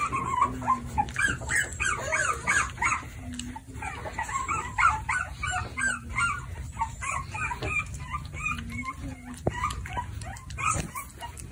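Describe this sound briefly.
A litter of very young French Bulldog puppies whimpering and squealing, with many short high calls overlapping one another.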